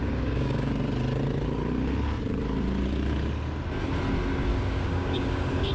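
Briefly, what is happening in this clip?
Adventure motorcycle engine running under way on an off-road gravel track, its note rising and falling several times with the throttle.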